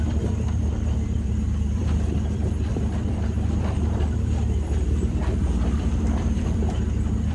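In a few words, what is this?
UTV engine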